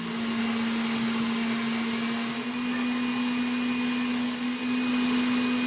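KitchenAid Artisan stand mixer running steadily, its wire whisk beating creamed butter and sugar; a steady motor hum that steps up slightly in pitch about two and a half seconds in.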